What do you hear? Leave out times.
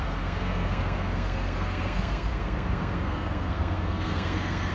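Scania 770S truck's 16.4-litre V8 diesel idling steadily, a deep even rumble.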